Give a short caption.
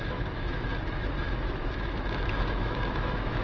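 Steady road and engine noise inside a car cruising at highway speed, picked up by a dashcam microphone, with a faint steady hum over the rumble.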